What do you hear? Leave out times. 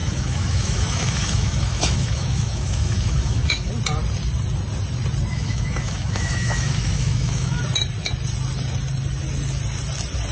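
Satay-marinated frog pieces sizzling over a charcoal grill, a steady hiss, with a few sharp clicks of metal tongs against the grill.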